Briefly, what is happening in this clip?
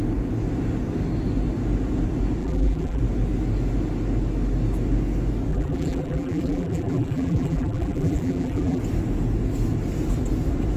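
Steady low rumble of vehicle engines and road noise, heard from inside a car's cabin.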